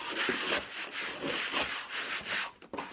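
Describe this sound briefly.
Gritty scraping of a shovel and steel trowel through gravel and wet concrete.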